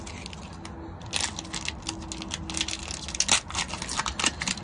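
Plastic wrapper of a Panini NBA Hoops trading-card pack crinkling and tearing as it is peeled open by hand: an irregular run of sharp crackles, loudest about three and a half seconds in.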